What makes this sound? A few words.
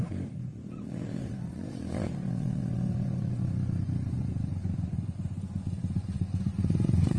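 motorcycle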